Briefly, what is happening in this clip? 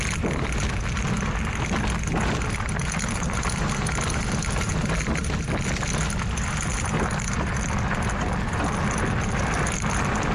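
Wind rushing over the microphone and tyres on a dirt trail during a fast mountain-bike descent, with scattered knocks and rattles from the bike over rough ground.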